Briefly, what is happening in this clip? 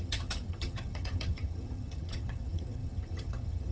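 Typing on a computer keyboard: a run of irregular key clicks over a faint low hum.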